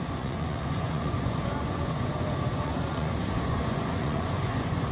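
Steady low rumble with a hiss over it from a Plane Train people-mover car running along its tunnel guideway, heard from inside the car. It is the sound of rubber tyres on the concrete track, and the level holds even throughout.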